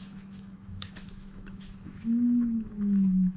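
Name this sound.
human hum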